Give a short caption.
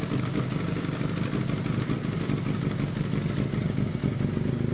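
Air-cooled motorcycle engine with pod air filters and a short exhaust, running on the bench at a fast idle.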